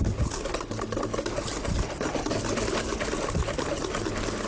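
A utensil beating a thick cream cheese and labneh mixture in a stainless steel bowl, scraping and clicking against the metal in a rapid, uneven stream of strokes.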